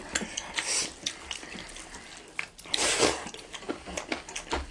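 Close-up wet eating sounds: fingers squishing and mixing rice and dal on metal plates, with lip smacks and chewing. These make many small clicks, with one louder, longer wet sound about three seconds in.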